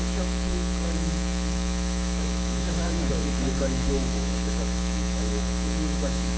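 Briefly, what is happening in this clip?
Steady electrical mains hum with a dense stack of overtones, running unchanged throughout. It comes from faulty recording equipment.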